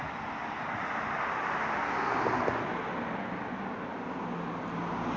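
Road traffic: cars passing on the road alongside, a steady rush of tyres and engines that swells around one and a half seconds in and again near the end.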